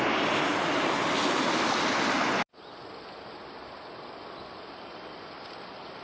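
Loud, steady jet noise from an MD-11 trijet's engines as it passes low overhead on landing, cut off abruptly about two seconds in. It is followed by a much quieter, steady distant jet sound from a twin-engine widebody airliner on approach.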